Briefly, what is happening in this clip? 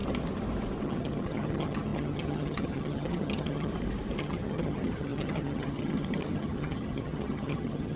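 00 gauge model steam locomotive, No. 33027, running past with a rake of coal wagons. A steady rumble of motor and wheels on track with scattered light clicks.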